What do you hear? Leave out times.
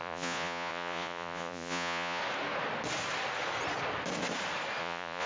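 Aerial firework shells bursting in rapid succession.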